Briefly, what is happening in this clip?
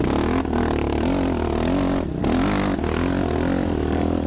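Yamaha Raptor 700R quad's single-cylinder four-stroke engine under way, revs rising and falling with the throttle.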